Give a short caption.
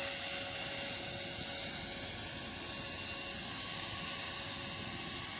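Electric 450-size RC helicopter (CopterX 450 Black Angel) in flight: the steady high-pitched whine of its motor and gear drive over the hum of the spinning rotors, the tones wavering a little in pitch as it holds and shifts position.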